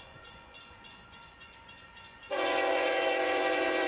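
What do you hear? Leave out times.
Diesel freight locomotive's chord air horn sounding the grade-crossing signal: two long blasts, a short one.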